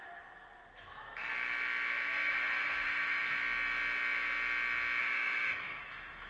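Ice rink scoreboard horn sounding one steady, buzzy blast of about four seconds that starts and stops abruptly, marking the end of the game.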